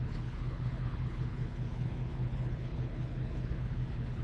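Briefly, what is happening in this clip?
A motor vehicle's engine running steadily, a low, even hum.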